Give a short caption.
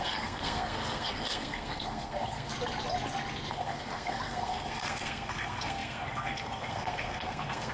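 Water trickling and dripping in a wet wash bay.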